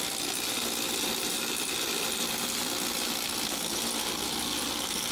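Small electric Lego Technic motor and plastic gears running steadily, driving a Lego locomotive along wooden track with a continuous mechanical whir.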